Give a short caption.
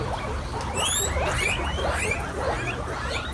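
A large herd of guinea pigs calling.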